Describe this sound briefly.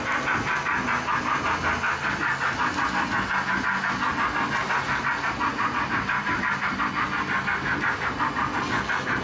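Sound decoder of an H0-scale Roco model of the DB class 023 steam locomotive playing steam-locomotive chuffing through its small speaker.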